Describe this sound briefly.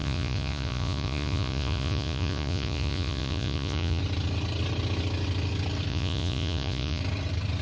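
Motorised outrigger boat (bangka) under way: its engine runs steadily with a low hum, over the rush of water against the hull and wind.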